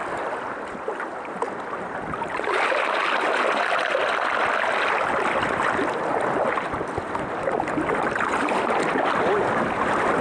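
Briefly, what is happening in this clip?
Rushing, splashing water of a shallow river rapid running past a paddled canoe's hull.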